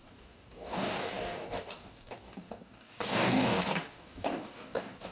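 Box cutter slicing along the packing tape of a cardboard box in two scraping strokes, followed by several sharp cardboard knocks as the flaps are pulled open, the loudest a little before the end.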